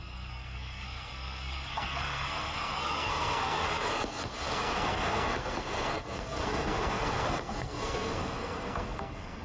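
Ex-JNR KiHa 30-type diesel railcars passing at close range: the diesel engine's hum as the train comes up, then loud wheel rumble with a series of clacks over the rail joints as the cars go by, fading as the train moves away.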